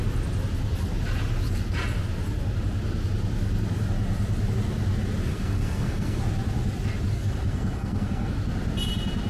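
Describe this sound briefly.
Street traffic ambience.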